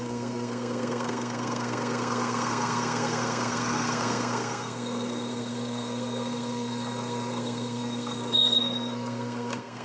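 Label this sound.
milling machine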